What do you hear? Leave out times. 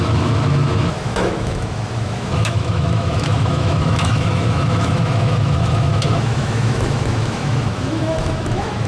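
Steady low hum of commercial kitchen equipment, with scattered sharp clinks of metal utensils against steel bowls and pots.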